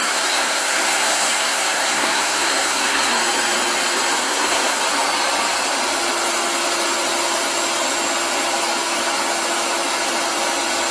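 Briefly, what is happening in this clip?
Ridgid wet/dry shop vacuum running steadily with a hum and a high whine, its hose drawing on a blocked toilet drain that is not giving up the clog.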